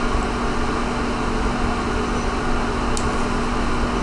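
Room tone: a steady faint hiss with a low hum, and one short click about three seconds in.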